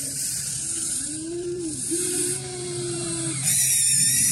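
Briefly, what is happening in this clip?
Electric motors and gearboxes of a Huina 1593 RC excavator whining in stop-start runs as the arm and bucket dig and swing. Each run starts and stops abruptly, with the whine rising and falling in pitch.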